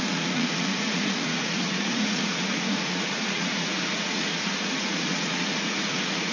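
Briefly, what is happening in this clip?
Water at a rolling boil in a shallow two-handled pan on an electric hob, making a steady bubbling noise.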